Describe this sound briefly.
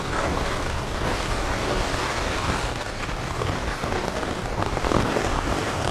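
Rain falling steadily on a nylon tent rain fly, heard from inside the closed tent, swelling and easing a little.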